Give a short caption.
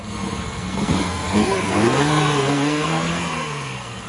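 Lada Niva off-road car's engine revving up and down again and again as it works through deep mud, with voices shouting over it.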